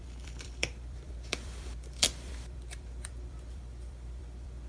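Fingernails and fingertips handling a paper sticker on a planner page: a few light clicks and a brief paper rustle around the middle, over a steady low hum.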